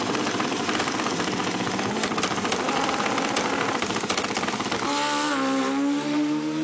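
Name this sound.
motorcycle engine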